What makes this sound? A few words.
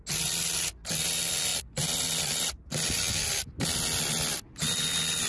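electric ratchet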